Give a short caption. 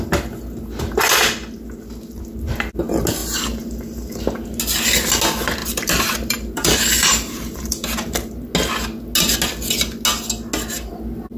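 Stove-top pressure cooker letting off steam through its valve.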